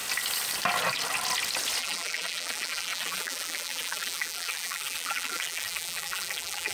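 Whole fish deep-frying in hot oil in a large wok: a steady crackling sizzle. A single knock about half a second in.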